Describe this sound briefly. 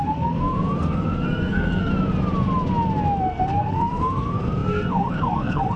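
Ambulance siren heard from inside the ambulance's cab.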